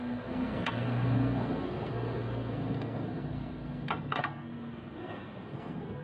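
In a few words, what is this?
bicycle hub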